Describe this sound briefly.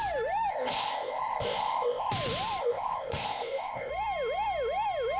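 Two sirens sounding together.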